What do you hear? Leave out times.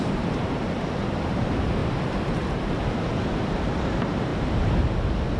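Class 4 whitewater rapid rushing loudly around a kayak at close range: a steady, deep wash of churning water with no pauses.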